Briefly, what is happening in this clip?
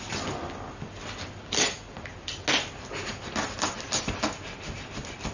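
Scissors snipping and scraping at the packing tape of a cardboard parcel box, with irregular sharp clicks and cardboard crackling.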